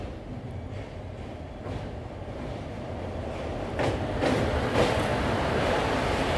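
Passenger train running with a steady rumble. From about three and a half seconds in, an oncoming train passes close on the next track and the noise grows louder, with a few sharp clanks.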